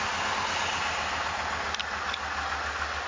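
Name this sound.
motorcycle engine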